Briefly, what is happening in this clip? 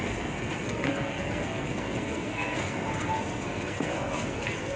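Steady background noise with a few light clicks and knocks.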